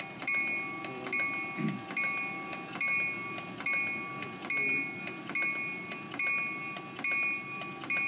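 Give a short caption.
A train's bell ringing steadily.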